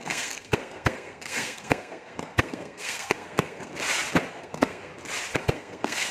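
New Year fireworks going off: an uneven string of sharp bangs, about two to three a second, over repeated swells of crackling from bursting shells.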